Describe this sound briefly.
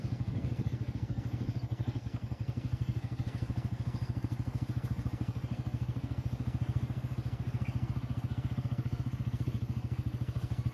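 Engine of a moving vehicle running steadily at cruising speed.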